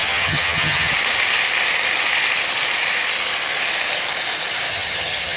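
Meat frying in a pan, a steady sizzling hiss that eases slightly as diced tomatoes are scraped in from a cutting board. A few faint low bumps about half a second in.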